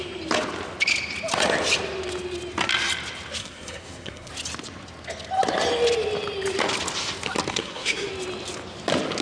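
Tennis rally on a hard court: the ball is struck by rackets with sharp pops, roughly one to a second and a half apart, with a quieter gap in the middle. Faint falling tones sound between some of the hits.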